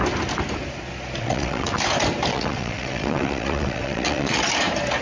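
Crunching footsteps on packed snow, in two short clusters, over the low hum of idling engines.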